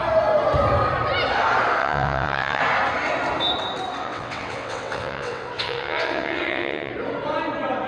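Kids shouting and calling out during a volleyball rally in a gymnasium, with a few sharp thuds of the volleyball being hit.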